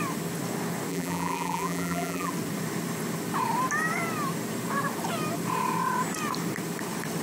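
Several faint cat meows and chirping calls, each rising and falling in pitch, played from a cat video through a laptop's small speakers. Three sharp clicks near the end.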